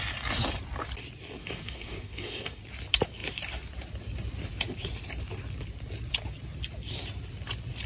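Cooked crab shell being bitten and cracked and the meat chewed: irregular crunches and small clicks, over a low steady rumble.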